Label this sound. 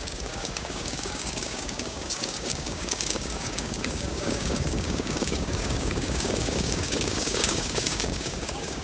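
harness horses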